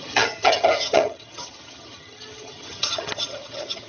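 Metal spatula scraping and clinking against a wok while stirring and scooping golden-fried jackfruit pieces in hot oil, in two bursts, about half a second in and again around three seconds in, over a faint sizzle.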